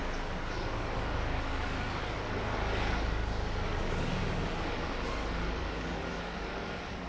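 Helicopter flying overhead: a steady low rotor and engine drone that swells about halfway through and eases off near the end.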